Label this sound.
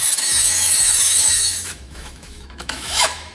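angle grinder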